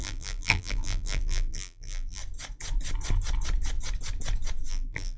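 Toothbrush bristles scrubbing a circuit board wet with isopropyl alcohol, brushing away leftover solder flux: quick scratchy back-and-forth strokes at about six a second, with a short break a little over one and a half seconds in.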